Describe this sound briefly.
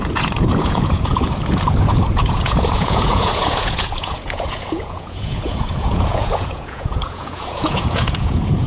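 Irregular splashing and sharp knocks in shallow water at a rocky shore as a hooked salmon thrashes close in and is landed and released.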